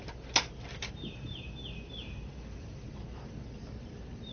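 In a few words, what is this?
hammer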